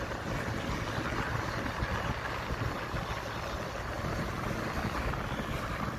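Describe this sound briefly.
Steady engine, tyre and wind noise of vehicles travelling along a road.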